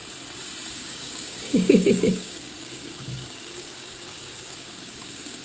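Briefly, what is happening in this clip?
Bathtub tap running steadily, the stream splashing into the tub and over a kitten.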